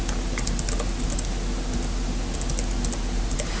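Typing on a computer keyboard: light key clicks in two short runs, with a pause in the middle.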